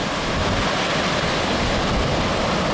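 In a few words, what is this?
ocean surf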